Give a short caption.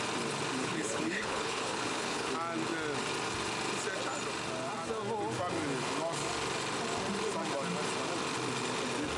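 A man speaking at length into a handheld microphone, over a steady background hum.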